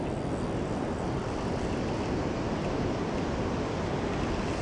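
Steady rumbling roar of wind buffeting the microphone, mixed with breaking surf.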